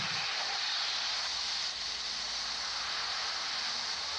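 A steady, even hiss, loudest in the upper-middle range.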